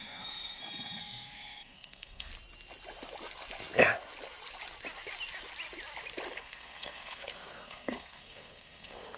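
Water splashing and sloshing in small scattered bits, with one sharp, loud splash almost halfway through.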